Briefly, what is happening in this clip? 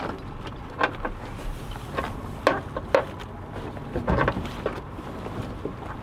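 Gear being handled on a small boat.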